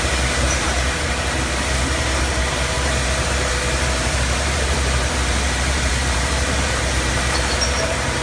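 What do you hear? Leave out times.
Steady low rumble of heavy diesel engines running, from the concrete mixer trucks and site machinery, with a few faint steady tones above the rumble.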